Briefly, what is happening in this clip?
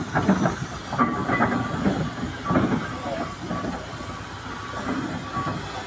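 Steam traction engine moving off along the road.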